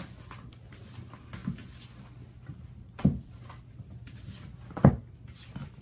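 A canister knocking and scuffing on a wooden floor as a kitten with its head stuck inside pushes it along. Small taps and scrapes throughout, with three louder knocks from about three seconds in.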